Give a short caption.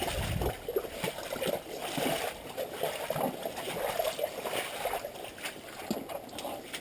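Footsteps over mud, stones and dry sticks along a river bank.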